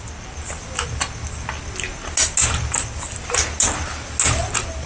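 Eating mutton curry by hand: quiet chewing, then a run of about seven sharp, wet mouth clicks and lip smacks over the second half as the fingers are sucked clean.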